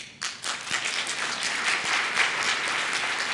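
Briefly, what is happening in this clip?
Audience applauding.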